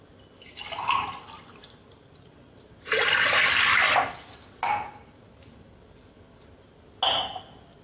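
Water poured from a tumbler into an aluminium pressure cooker fitted with a wire stand. A short pour comes about half a second in and a longer, louder one around three to four seconds in. Near the end there is a sharp clink with a brief metallic ring.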